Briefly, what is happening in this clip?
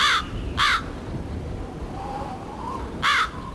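Crow cawing.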